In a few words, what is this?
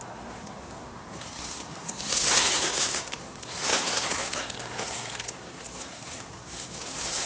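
rustling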